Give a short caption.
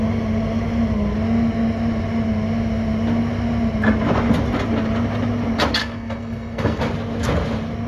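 Heavy equipment's diesel engine running steadily under a grapple as it tears the boom off a scrapped Timbco feller buncher. Scattered heavy metal clanks and knocks come from the steel being wrenched loose.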